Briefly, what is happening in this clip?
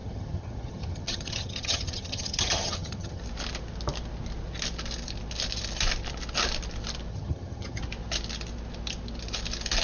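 Foil wrappers of Panini Mosaic football card packs being ripped open and crumpled, in irregular runs of crinkling tears with short pauses between.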